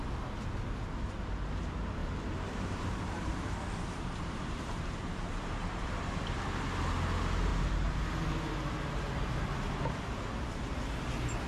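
Road traffic passing on a wet street: a steady wash of tyre and engine noise, with a louder vehicle swelling past about six and a half to eight and a half seconds in.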